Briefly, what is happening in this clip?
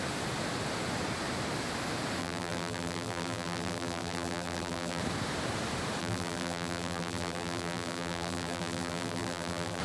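Waterfall pouring through a rocky gorge into churning whitewater: a steady, even rushing roar of falling water.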